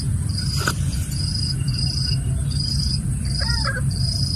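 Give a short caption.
Outdoor insect chorus.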